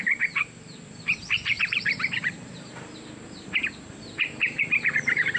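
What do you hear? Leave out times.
Young yellow-vented bulbul calling in bursts of rapid, chattering notes.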